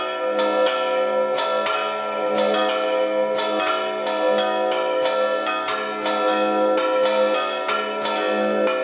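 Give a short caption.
Three bronze Marinelli-foundry church bells ringing together: the two smaller bells swung in full peal (distesa), their rapid strikes overlapping.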